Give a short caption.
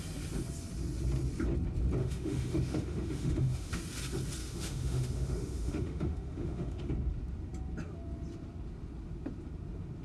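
Hankyu 8000 series electric train heard on board.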